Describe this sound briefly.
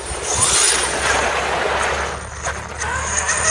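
Radio-controlled buggy's motor whining and rising in pitch as it speeds up.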